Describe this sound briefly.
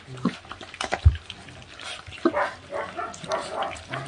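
Two 24-day-old puppies chewing and tearing at raw meat: irregular wet smacking and clicking of jaws, a few short low grunts, and sharp knocks now and then.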